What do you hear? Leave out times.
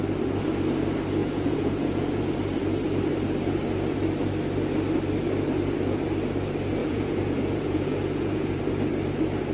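A steady low machine hum with an even whir over it.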